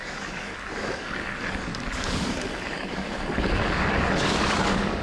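Mountain bike rolling fast down a gravel track, with tyres on the loose stones and wind rushing over the handlebar camera's microphone. The noise grows louder about four seconds in.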